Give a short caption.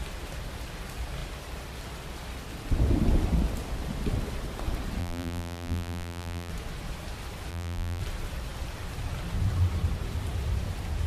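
Steady rain with rolls of thunder.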